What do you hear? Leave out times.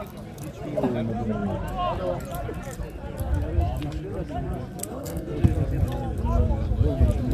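Indistinct talk among spectators.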